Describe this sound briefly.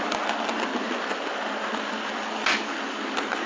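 OO-gauge model train running on the layout's track: a steady rolling rattle full of small clicks as the wheels pass rail joints and pointwork.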